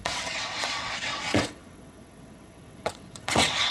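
Three sharp taps: one about one and a half seconds in and two in quick succession near the end, each over a short stretch of hiss.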